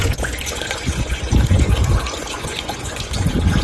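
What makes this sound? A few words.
fountain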